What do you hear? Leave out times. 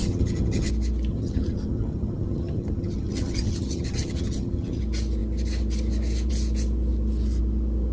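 Small paintbrush scratching and dabbing acrylic paint onto paper in two spells of quick strokes, over a steady low hum.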